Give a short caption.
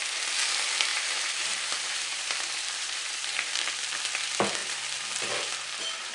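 Ground meat sizzling in a cast-iron skillet, with a few short knocks and scrapes of a wooden spatula against the pan. The sizzle shifts suddenly in level a few times.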